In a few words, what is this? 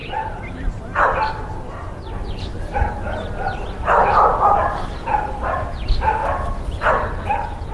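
animal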